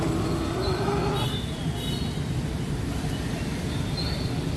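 Steady traffic and street noise on a busy road, with faint voices from the crowd.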